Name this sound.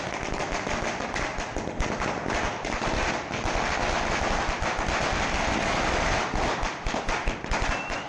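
firecracker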